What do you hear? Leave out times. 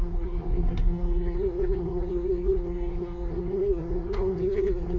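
Small ferry's engine running steadily while the ferry lies at the landing ramp: a constant hum at one pitch over a low rumble. Several short clanks and clicks.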